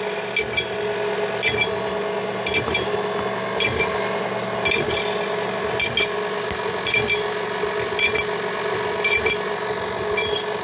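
KitchenAid Artisan tilt-head stand mixer running on slow speed with its flat beater circling over a dime in the empty stainless bowl: a steady motor and gear hum with a light tick about once a second. This is the dime test for beater height. The dime only creeps around now and then, a sign that the beater clearance is about right.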